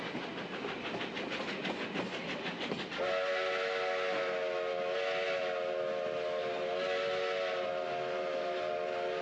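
Passenger coach rolling along the track, wheels clattering over rail joints. About three seconds in, the locomotive's whistle starts and blows one long steady chord of several notes, lasting about seven seconds and stopping near the end.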